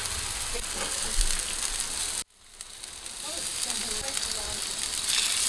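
Seasoned fish fillets sizzling in oil on a hot flat-top griddle. The sizzle cuts out abruptly about two seconds in, then comes back.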